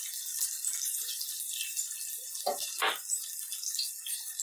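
A metal spoon clinks against a small ceramic bowl, with two quick knocks about two and a half seconds in and a lighter one near the end, over a steady hiss.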